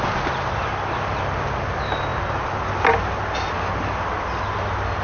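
A single sharp wooden knock about two and a half seconds in as a wooden beehive box is handled, over the steady hum of honey bees around the open hive.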